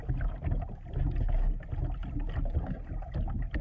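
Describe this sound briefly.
Fast, muddy creek water rushing and lapping against a plastic kayak's hull as it drifts downstream, over a steady low rumble.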